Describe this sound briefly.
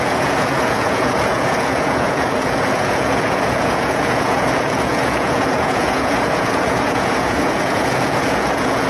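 Kadıoğlu 180ED walnut hulling machine running: fresh green walnuts churning in its drum with water spraying in, a steady, even rushing rattle over the machine's running noise as the hulls are stripped off.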